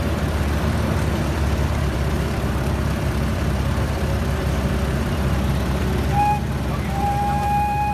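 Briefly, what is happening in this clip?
Ride-on miniature train running along its track with a steady low engine drone.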